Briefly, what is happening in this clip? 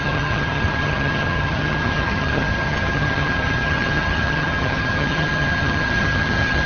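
TEP70BS diesel locomotive's 16-cylinder diesel engine running under a steady high whine as it starts a passenger train and pulls it away.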